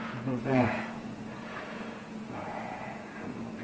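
A man's voice briefly in the first second, then quiet room tone with a faint steady hum.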